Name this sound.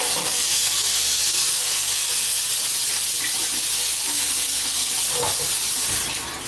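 water tap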